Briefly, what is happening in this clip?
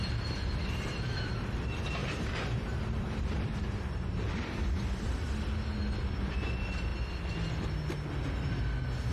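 Freight train of tank cars and covered hoppers rolling past: a steady rumble of steel wheels on rail, with high-pitched wheel squeal that comes and goes.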